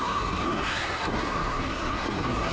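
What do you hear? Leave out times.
Sur-Ron electric dirt bike running on its belt primary drive along a dirt trail: a steady high motor whine that wavers slightly with speed, over a constant low rumble.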